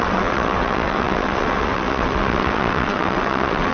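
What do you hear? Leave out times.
Steady road-traffic noise: a continuous even rumble of passing vehicles with no distinct events.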